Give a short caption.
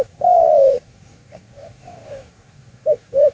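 Spotted dove cooing.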